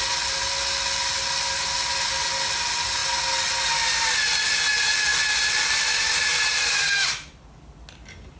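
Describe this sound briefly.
Cordless drill-driver running steadily as it drives a bolt into a 3D-printed printhead mount.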